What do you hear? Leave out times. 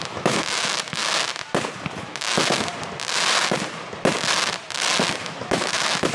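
Aerial firework shells bursting in quick succession, many sharp bangs close together.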